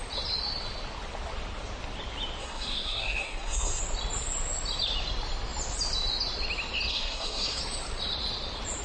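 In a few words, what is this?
bird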